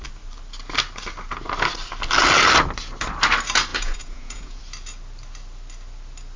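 Sheets of paper being handled and laid down: light rustles and clicks, with one louder paper swish about two seconds in, fading out about four and a half seconds in.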